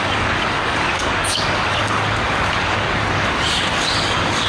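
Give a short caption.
Outdoor ambience.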